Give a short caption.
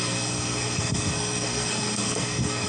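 Steady low room hum.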